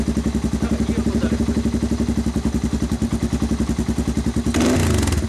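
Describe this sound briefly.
Loud exhaust of a Yamaha Serow 225 single-cylinder four-stroke engine, fitted with an RSV aftermarket muffler and a SUDCO PWK28 flat-slide carburettor.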